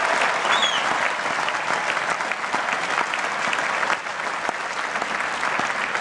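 Large audience applauding steadily, the clapping easing a little about four seconds in.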